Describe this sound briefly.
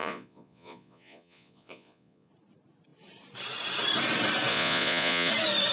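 Handheld power drill boring holes into plywood, in two long runs with the motor pitch wavering as the bit bites.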